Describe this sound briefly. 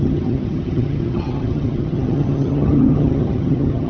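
Steady low rumble with no clear pitch, rising and falling a little in loudness.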